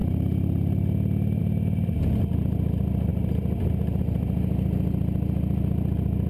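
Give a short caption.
A 2008 Harley-Davidson Sportster 883R's air-cooled V-twin running loud under way.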